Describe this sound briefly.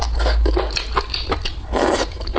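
Close-miked eating: a person biting and chewing chicken meat off the bone, with many quick, wet mouth clicks and smacks and a few longer smeared mouth sounds.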